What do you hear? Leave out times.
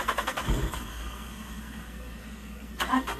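A Suzuki Every van's small three-cylinder engine being cranked by its starter.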